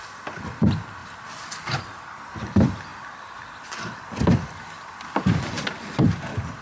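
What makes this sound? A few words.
footsteps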